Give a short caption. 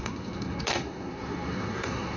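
A handful of sharp little clicks and taps.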